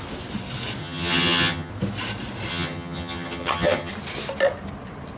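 Skincare bottles set down one after another into a woven seagrass basket: a soft rustle about a second in, then three light knocks between three and a half and four and a half seconds in.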